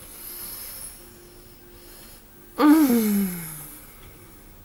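A person's wordless vocal sound, like a groan or sigh, about three seconds in, loud and sliding down in pitch over about a second, after a faint breathy hiss.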